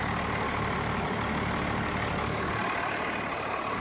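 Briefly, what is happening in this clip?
John Deere 6800 tractor's six-cylinder diesel engine running steadily under load as it pulls a plough through the soil.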